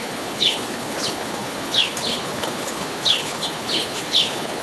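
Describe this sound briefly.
Sparrows and finches chirping.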